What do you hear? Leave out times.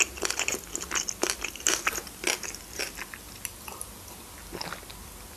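Close-miked chewing of a mouthful of sushi roll.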